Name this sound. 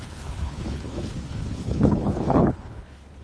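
wind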